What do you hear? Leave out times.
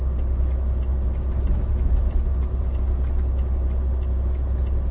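Steady low drone of a Volvo semi-truck's diesel engine and tyre noise heard from inside the cab while cruising at a constant speed.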